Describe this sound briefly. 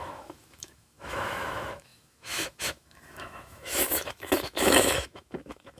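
A person eating spicy kimchi stew with soft sujebi dough pieces, heard up close: several breathy slurps and blows over the hot food.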